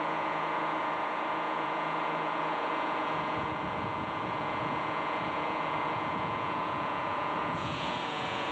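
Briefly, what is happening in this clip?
Old Frick sawmill machinery running: a steady mechanical drone with a high whine.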